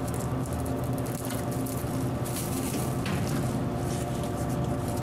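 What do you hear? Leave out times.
Handling noise from a handheld camera during a pan: scattered small clicks and rubbing.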